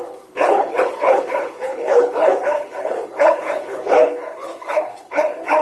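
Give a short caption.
Many dogs barking continuously in a shelter kennel block, the barks overlapping in a steady, choppy din with short sharp yaps throughout.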